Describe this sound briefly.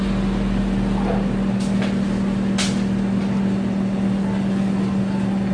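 A steady, even machine hum from a room appliance.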